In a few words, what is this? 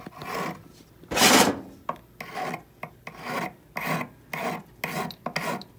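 file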